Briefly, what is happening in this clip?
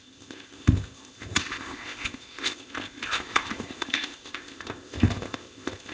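Hands working a wire through a motorcycle helmet's foam-and-fabric liner.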